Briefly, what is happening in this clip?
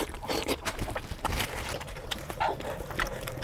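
Close-miked eating sounds: gloved hands tearing apart a braised sheep's head in chili oil, with wet squelches, sticky smacks and chewing clicks coming irregularly.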